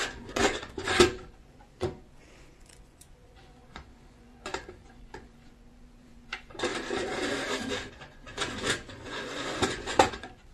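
Household objects being handled: scattered light knocks and clicks, with a stretch of rubbing or rustling about six and a half seconds in; the sound cuts off just before the end.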